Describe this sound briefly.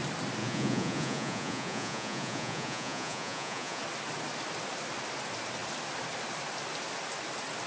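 Heavy rain pouring down steadily.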